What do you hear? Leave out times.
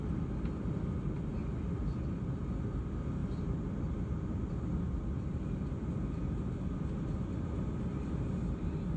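Steady low rumble of an Airbus A320 airliner's jet engines and airframe, heard inside the cabin as the aircraft moves along the ground.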